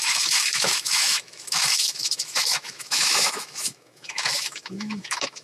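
Crinkling and rustling as craft supplies are rummaged through, in several bursts, the longest in the first second and a half. A short hum of voice comes near the end.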